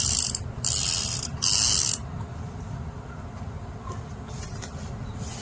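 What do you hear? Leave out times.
A fabric marking pen drawn along a clear ruler across bag strapping.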